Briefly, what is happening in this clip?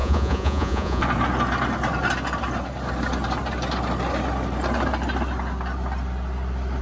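Diesel engine of a Komatsu D20P crawler bulldozer running steadily.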